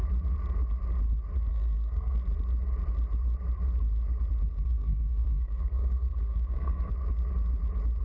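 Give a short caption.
Wind buffeting an action camera's microphone on a moving bicycle, a loud steady low rumble, with the hiss of tyres rolling on pavement.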